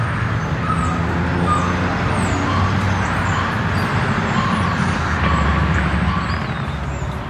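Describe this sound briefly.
Steady low rumble of a motor vehicle engine in the background, with faint bird chirps over it.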